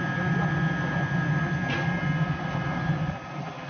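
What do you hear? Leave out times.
Yulong ring-die wood pellet mill running under load, making pellets.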